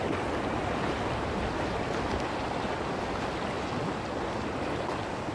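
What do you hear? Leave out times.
Steady hiss of small waves washing over a rocky, grassy seashore, with wind, and a few scattered light ticks.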